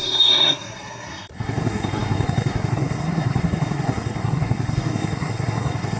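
Tandem-rotor CH-47 Chinook helicopter flying low overhead, its rotors beating in a fast, steady thudding rhythm that comes in abruptly about a second in.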